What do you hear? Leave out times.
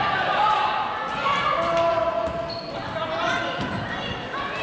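Floorball play in a sports hall: plastic sticks clacking and the ball being struck.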